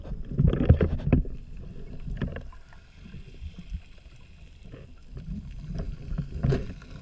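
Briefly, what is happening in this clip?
Muffled underwater water-movement noise around a camera housing as a free diver swims up: irregular rushing, swishing surges.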